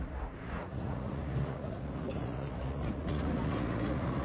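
Cars driving past at low speed: engines running and tyres on the road. About three seconds in, an engine grows louder as a car comes close.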